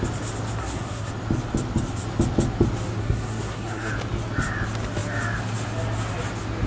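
Marker writing on a whiteboard: faint taps and scratches of the tip on the board, with three short squeaks about two-thirds of the way through, over a low steady hum.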